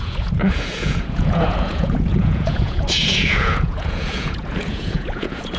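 Wind buffeting the microphone as a steady low rumble, with a few short rushing whooshes over it, the loudest about three seconds in, falling in pitch.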